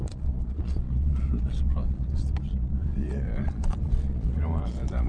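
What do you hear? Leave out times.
Road noise inside a moving car's cabin: a steady low rumble of engine and tyres, with scattered clicks and rattles.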